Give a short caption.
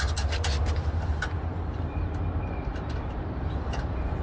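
Irregular small metallic clicks from a hand tool turning the clamping bolt of an exhaust whistle fitted inside a car's tailpipe, over a steady low rumble.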